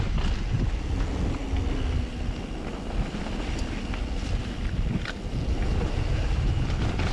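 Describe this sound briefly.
Wind buffeting the microphone as a mountain bike rides fast downhill on a dirt and gravel trail, with tyres hissing and crunching over loose stones in short stretches and a few sharp clicks and rattles from the bike.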